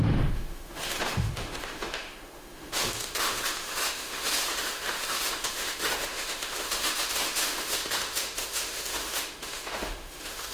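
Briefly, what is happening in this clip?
Aluminium foil crinkling as a foil-wrapped sandwich is unwrapped and handled, in two long stretches.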